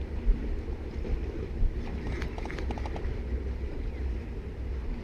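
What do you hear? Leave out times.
Seaside ambience: a steady low rumble of wind on the microphone over the sound of the sea.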